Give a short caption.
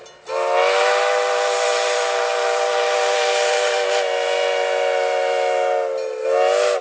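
Multi-chime locomotive steam whistles. First Reading 2102's whistle gives four separate blasts.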